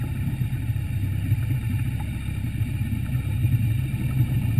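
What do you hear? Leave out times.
Underwater scooter running steadily: a low, even rumble of its motor and propeller wash, with a few faint ticks.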